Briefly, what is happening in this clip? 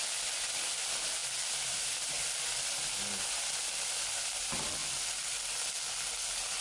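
Seasoned chicken pieces sizzling in hot oil in a cast-iron pot as they are laid in bit by bit, a steady frying hiss with a few light knocks.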